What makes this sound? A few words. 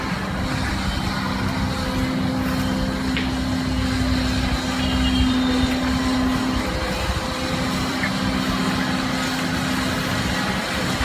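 motor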